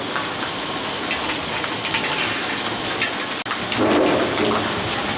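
Hurricane Wilma's heavy rain pouring down with gusting wind, a steady rushing hiss. A stronger gust swells up about two-thirds in, just after the sound drops out for an instant.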